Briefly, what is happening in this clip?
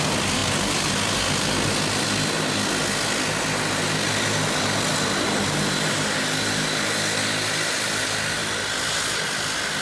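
Bombardier Dash 8 Q300's twin turboprop engines running at taxi power, close by: a steady, loud propeller drone with a thin high turbine whine above it.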